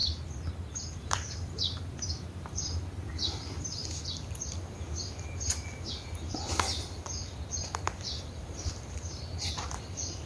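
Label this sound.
bird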